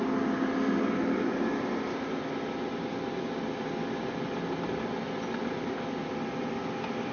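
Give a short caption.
Vemag Robot 500 vacuum stuffer running with a steady electric hum.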